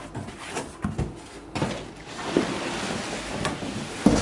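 Plastic wrapping rustling and a cardboard box being handled as a heavy wrapped item is lifted out, with a few knocks and a dull thump near the end.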